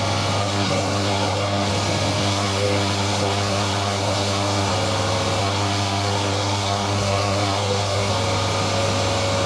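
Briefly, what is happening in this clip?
Five-axis CNC bridge saw running, with a steady low motor hum and even machine tones, as its water-cooled saw blade works a stone slab.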